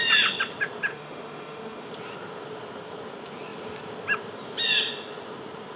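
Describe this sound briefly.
Wild songbirds calling faintly.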